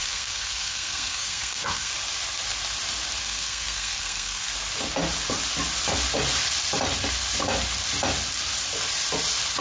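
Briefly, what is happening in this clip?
Vegetable oil sizzling in a pot with thyme added, a steady hiss under frequent sharp knocks and scrapes of a spoon stirring against the pot.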